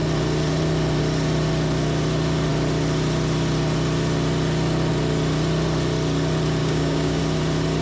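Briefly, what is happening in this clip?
Portable sawmill's engine running steadily at a constant speed, with an even drone that does not change.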